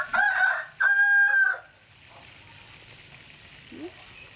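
A rooster crowing once. It is a loud two-part call, the second part held on one pitch, and it is over within the first two seconds.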